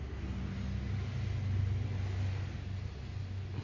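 Road traffic outside: a passing vehicle's low rumble swells to a peak near the middle and then fades.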